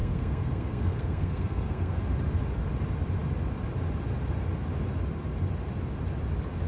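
Steady low rumble of a car's engine and road noise heard from inside the cabin while driving uphill; it cuts off suddenly at the very end.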